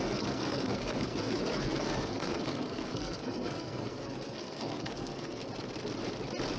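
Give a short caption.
Car tyres rolling over a loose gravel road: a steady crackling road noise with frequent sharp knocks of stones flicked against the car's underbody.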